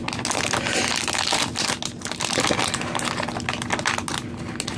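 Crinkly plastic wrapper of a Crusty Chocolate Bar toy blind pack being torn open and crumpled by hand: a dense run of irregular crackles, busiest in the first couple of seconds.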